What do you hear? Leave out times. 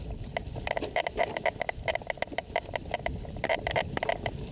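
Mountain bike rattling and clattering over a rough dirt trail, with dense rapid clicks and knocks throughout.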